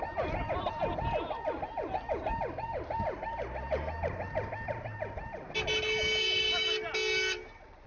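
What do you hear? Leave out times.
Emergency vehicle siren sounding a fast yelp.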